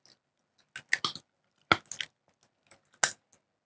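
Short crisp crunches and crackles close to the microphone, in small clusters about a second apart with silence between.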